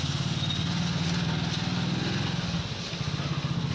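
Motorcycle engine running at low riding speed, a steady low pulsing exhaust note that quietens and dips briefly about three seconds in, then picks up again.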